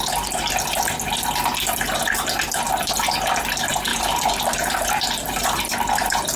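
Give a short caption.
Homemade tabletop waterfall fountain running: thin streams of water trickling and splashing down the rock tiers into a shallow pool, a steady patter.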